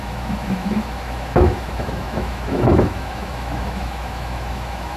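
Two sharp knocks on a kitchen counter about a second apart, the second a little longer: a glass jar and a kitchen knife being set down on a wooden countertop and plastic cutting board.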